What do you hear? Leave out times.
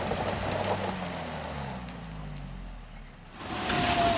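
A minibus van's engine revs hard as its wheels spin on a loose dirt climb, the pitch rising several times.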